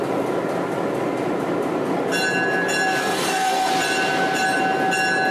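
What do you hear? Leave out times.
EMD GP7 diesel locomotive's 16-cylinder two-stroke engine running steadily.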